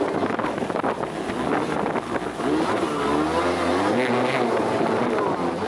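Jet ski engine running at speed, its pitch wavering up and down, with wind buffeting the microphone and water rushing past.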